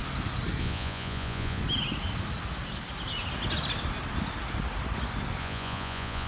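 Outdoor park ambience: a steady low rumble with a few faint, short bird chirps scattered through it.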